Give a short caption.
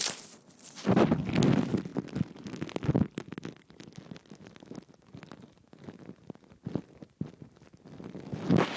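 Irregular rustling and crackling from a phone being handled and brushed against grass and fur, with several sudden muffled thumps.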